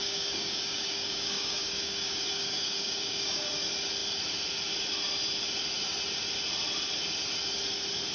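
Four-spindle pneumatic CNC router running with its spindles and dust extraction going: a steady, even hiss with a steady tone beneath it.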